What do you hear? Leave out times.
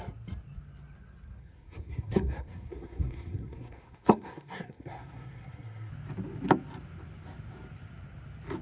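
Irregular knocks, scrapes and handling noises, with a few sharp clicks.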